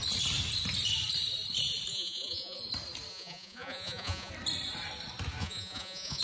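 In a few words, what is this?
basketball game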